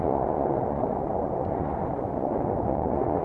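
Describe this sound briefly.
Wind rushing over the camera microphone of a paraglider in flight: a loud, steady, deep rumble of wind noise.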